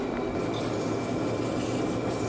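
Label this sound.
grinding wheel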